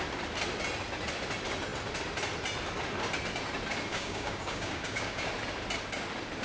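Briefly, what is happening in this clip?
A freight train's cars rolling steadily across an overpass, their wheels clattering over the rail joints in a continuous dense clatter.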